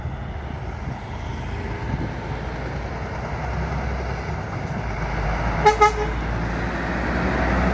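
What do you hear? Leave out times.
Heavy trucks driving past at close range, their diesel engines running and tyres on the road, among them a timber truck with a loading crane and a tractor pulling a curtain-side semi-trailer.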